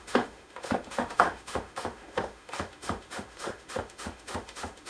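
Kitchen knife chopping cucumber on a wooden chopping board: quick, even knocks, about four a second.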